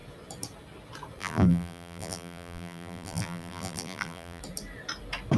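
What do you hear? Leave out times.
Typing on a computer keyboard: scattered keystrokes and clicks.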